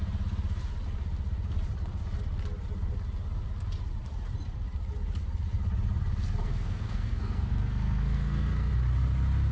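Auto-rickshaw (tuk-tuk) engine running as it drives along a street, heard from inside the open cabin. A low steady drone that grows a little louder in the last few seconds.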